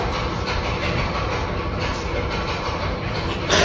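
Steady low room hum with no speech, and a short noisy rasp about three-quarters of a second before the end.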